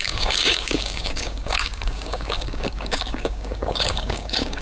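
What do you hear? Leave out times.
Close-miked eating sounds: repeated crunchy bites into the crisp, pan-fried crust of a large stuffed flatbread, with chewing between bites and an irregular crackle throughout.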